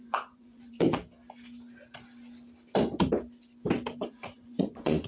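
A quick series of thrown objects landing and knocking in a small room, the loudest hit about half a second in and a flurry of hits from about three seconds on. A steady low hum runs underneath.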